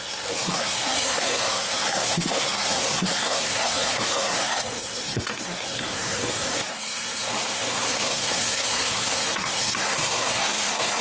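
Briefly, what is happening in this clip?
Flowing stream water running steadily, its sound changing abruptly at several cuts between shots.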